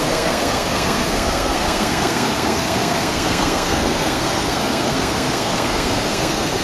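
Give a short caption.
Waterfall pouring over rock into a pool: a steady rush of falling water.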